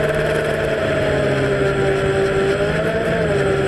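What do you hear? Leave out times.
Electric motors and propellers of a small camera drone in flight, heard through its onboard camera: a loud, steady whine whose pitch keeps shifting up and down.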